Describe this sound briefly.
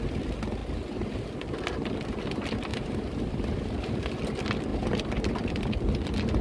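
Rain hitting a moving car's windshield and roof in many small scattered ticks, over a steady low rumble of tyres on the wet road and the engine, heard from inside the car.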